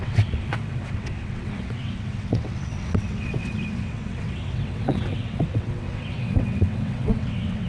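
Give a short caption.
Footsteps and shoe scuffs on a wooden deck as one person steps and kicks through a shadow-boxing drill, with scattered sharp taps and knocks.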